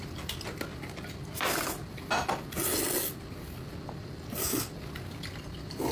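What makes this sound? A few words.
tableware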